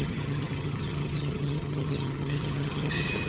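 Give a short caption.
B.A. Swallow light monoplane's piston engine and propeller running steadily as it taxis.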